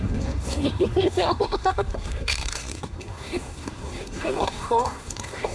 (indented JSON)
{
  "title": "gotha, kjz big palais, beim graffitiprojekt - beim graffitiprojekt",
  "date": "2012-08-08 16:06:00",
  "description": "das graffitiprojekt übt, im hintergrund verkehr, der bolzplatz und ein großer spielplatz. dosen, caps, schütteln, sprühen...",
  "latitude": "50.94",
  "longitude": "10.70",
  "altitude": "313",
  "timezone": "Europe/Berlin"
}